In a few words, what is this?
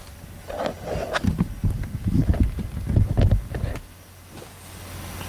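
rustling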